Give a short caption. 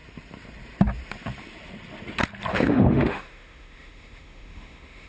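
Sea water sloshing and splashing in irregular short bursts at the shoreline where lava pours into the surf.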